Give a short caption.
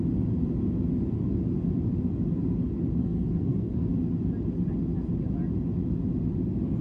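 Steady cabin noise of a Boeing 737-800 in flight, heard from a seat over the wing: the CFM56 engines and the airflow as an even low rumble.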